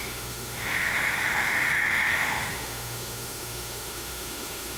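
A long, slow breath out through the nose, a soft hiss that starts about a second in and lasts about two seconds, then only a steady faint hiss.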